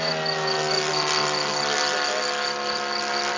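Radio-controlled model Spitfire's engine running in flight, its note sliding slowly lower in pitch as it banks and passes.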